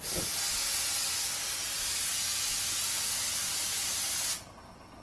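Compressed gas hissing steadily out of a nitrox scuba cylinder's valve and hose for about four seconds, starting sharply and cutting off suddenly.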